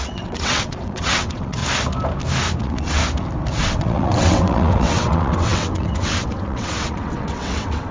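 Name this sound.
spray bottle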